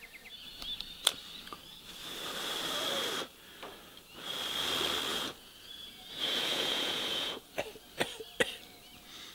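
A person blowing on a smouldering cloth rag to fan the embers into flame as bee-smoker fuel: three long breaths, each about a second, from midway on. A few sharp clicks are heard before and after them.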